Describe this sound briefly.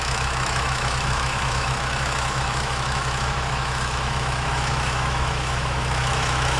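John Deere 1032 walk-behind snowblower, modified with a 16 hp engine, running steadily under load while it throws snow, growing gradually louder as it comes closer.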